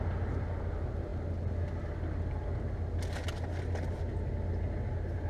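Steady low hum of a van's idling engine heard inside the cabin, with a short run of clicks about three seconds in.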